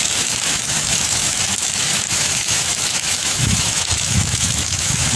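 Heavy tropical downpour pouring steadily onto paved ground, a continuous hiss, with gusts of wind buffeting the microphone as low rumbles in the second half.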